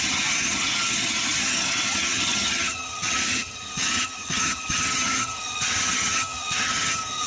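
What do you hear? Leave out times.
Jimmy cordless handheld vacuum cleaner running on car seat upholstery: a steady high motor whine over a rush of suction air.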